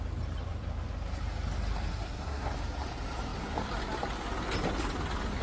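Heavy diesel engine of construction or farm machinery running steadily, its sound mostly low-pitched and even.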